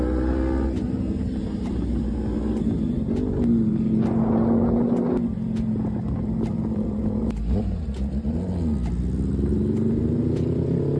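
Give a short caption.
Kawasaki Ninja ZX-10R's inline-four engine running as the bike is ridden slowly.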